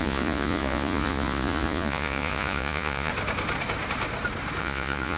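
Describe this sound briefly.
Engine of a veteran car built around 1900 running with a fast, even beat, idling as it waits to move off.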